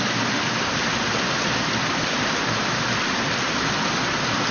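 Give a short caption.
River water rushing, a steady, unbroken noise.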